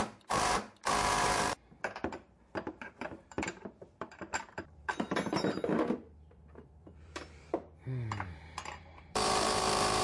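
Cordless impact driver driving a bolt into a side-by-side's chassis. It gives three short bursts at the start, then there is clattering of tools and hardware, and near the end it runs hard for about two seconds without stopping.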